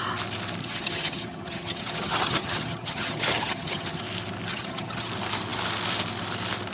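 Printed tissue paper crinkling and rustling as hands unwrap it and rummage through it in a small cardboard box, in uneven swells with no steady rhythm.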